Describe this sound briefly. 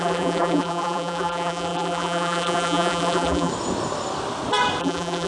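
Street traffic noise of cars and motorbikes passing.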